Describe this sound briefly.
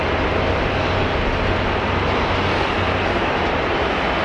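Jet engines of a Boeing 777-200ER airliner running as it rolls on the runway: a steady, even rush of engine noise.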